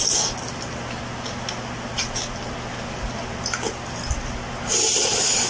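Noodles being slurped: a short hissing slurp at the start and a longer, louder one about four and a half seconds in, with a few faint mouth clicks between.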